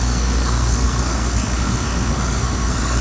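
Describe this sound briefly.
A 3 CFM refrigeration vacuum pump running steadily, pulling an air-conditioning system down into deep vacuum around 2,000 microns and falling.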